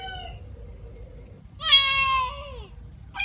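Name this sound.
cat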